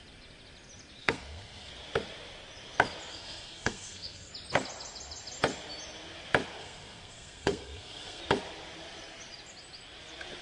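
A hand tool striking wood: nine sharp knocks, about one a second, with no chainsaw running.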